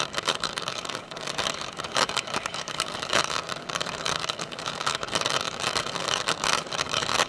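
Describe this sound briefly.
Bicycle tyres rolling over a gravel trail: a steady crunching rattle of gravel under the wheels.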